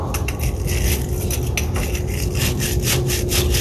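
Bristle brush scrubbing the threads of a propane tank valve in quick strokes, about four a second, to clean out threads that look wrong and won't take the regulator.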